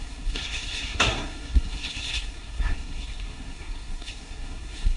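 Scattered shuffling and knocking noises of someone walking through a dark building with a handheld camera, with a sharp click about a second in, over a low rumble of handling noise.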